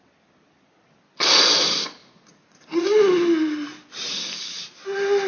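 A man sobbing theatrically: a sharp gasping breath, then a whimpering wail that falls in pitch, and the same again, twice in all.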